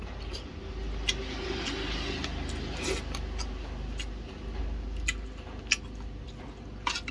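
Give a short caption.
Chewing of boiled chicken and rice, with a metal spoon clinking and scraping against a ceramic bowl many times, over the steady hum of a small electric fan.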